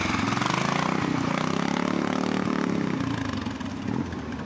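Engine of a pre-65 classic trials motorcycle running as it is ridden through the section; it revs up about a second in, then drops back after about a second.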